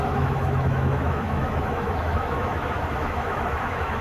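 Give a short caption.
A bird giving short, high, falling calls.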